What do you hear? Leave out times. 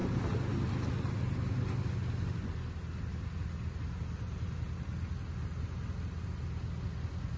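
Diesel engines of heavy earthmoving machinery running steadily.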